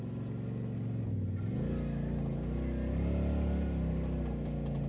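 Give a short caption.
2017 Polaris RZR XP4 Turbo's turbocharged twin-cylinder engine, breathing through an RJWC APX/AL aftermarket exhaust on the stock tune, pulling away and driving slowly: the revs rise and fall several times.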